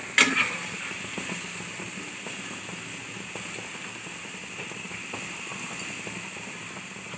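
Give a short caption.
Onion pakodi deep-frying in hot oil in a kadai, sizzling steadily.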